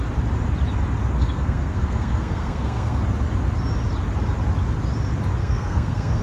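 Seashore ambience: a steady low rush of the sea, with several short, high bird chirps, most of them in the second half.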